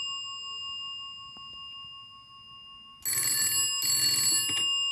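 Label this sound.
telephone bell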